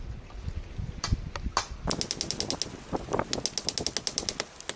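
Hand hammer striking red-hot steel rebar laid on a stone used as an anvil: a few single knocks, then from about two seconds in fast runs of sharp, ringing taps, with a short break before the second run.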